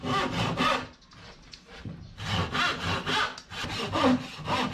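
Hand saw cutting phenolic board (film-faced plywood) with quick back-and-forth strokes: a short burst of strokes, a pause of about a second, then a steady run of about three strokes a second.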